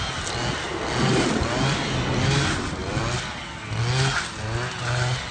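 Stihl brushcutter engine running, its revs rising and falling again and again as the throttle is worked while cutting brush.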